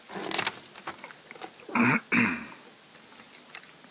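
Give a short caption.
Cow and calf moose browsing willow twigs: faint crunching and clicking of chewing.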